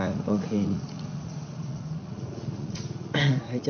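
A voice talking in short phrases over a steady low hum, with a brief hissing sound near the end.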